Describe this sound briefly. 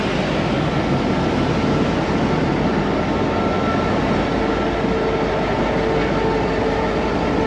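A GMU-15 diesel-electric locomotive runs close by during shunting, with a steady engine and rail rumble.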